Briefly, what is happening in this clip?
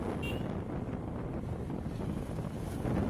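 Steady wind rush over the microphone while riding along a road, with the vehicle's engine and tyre noise running underneath.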